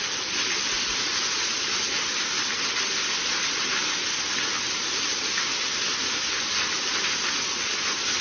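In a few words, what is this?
waterfall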